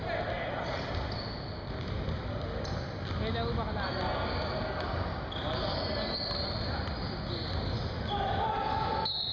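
Basketball being dribbled on a hardwood gym floor in a large hall, with players' voices in the background.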